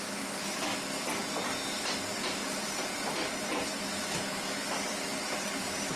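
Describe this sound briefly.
Small steel differential parts clinking and knocking together irregularly, about a dozen light metallic knocks, some ringing briefly, as they are handled over an oil drain pan. A steady hiss runs underneath.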